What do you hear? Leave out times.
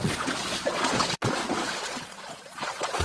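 Hooked electric eel thrashing at the surface, the water splashing and churning.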